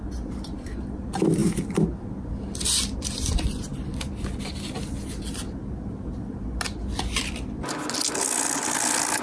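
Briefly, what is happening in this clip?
A brass pen tube rubbed back and forth on sandpaper.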